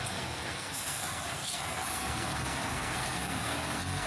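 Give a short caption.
Garbage truck's diesel engine running as the truck creeps forward.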